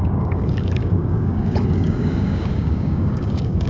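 Steady low wind rumble on the microphone, with a few faint splashes and ticks from a hooked spotted bay bass thrashing at the water's surface beside a float tube.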